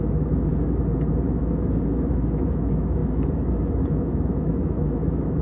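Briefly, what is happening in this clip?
Steady cabin noise of an Airbus A320neo in flight, heard from inside the cabin: a deep, even rush of airflow over the fuselage blended with the drone of its two CFM LEAP-1A engines, unchanging throughout.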